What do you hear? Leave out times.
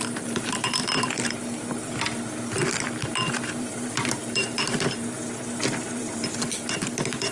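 A metal utensil clicking and scraping against a disposable aluminium foil pan as sauce-coated chicken wings are stirred and moved about, in irregular bursts.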